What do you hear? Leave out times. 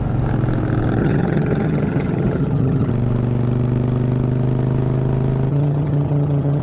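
Indian motorcycle V-twin engine running at road speed under the rider, with wind noise.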